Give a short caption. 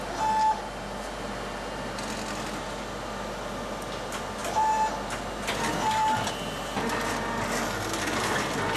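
Automatic robotic book scanner at work, its arm lowering the scanning head onto the book and turning pages with suction and an air blower. Motor whirring and mechanical clicks.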